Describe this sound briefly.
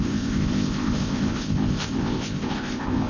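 Steam-hauled passenger train, LMS Royal Scot 46115 Scots Guardsman with its coaches, passing close by at speed, with a rapid run of wheel clicks over the rail joints.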